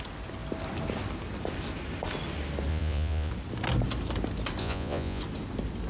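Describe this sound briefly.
Footsteps and small clicks on a street, a brief low rumble.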